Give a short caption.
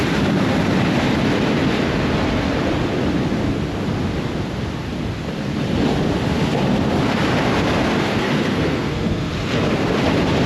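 Ocean waves breaking on a shore.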